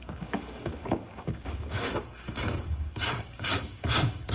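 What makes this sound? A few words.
hoof rasp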